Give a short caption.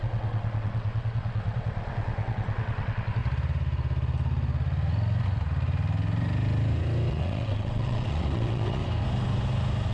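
Honda 400X's parallel-twin engine running while riding.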